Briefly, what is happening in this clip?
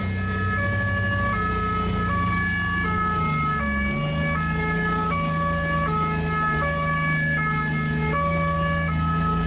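German two-tone emergency siren (Martinshorn) on an all-terrain rescue vehicle, heard from inside the cab.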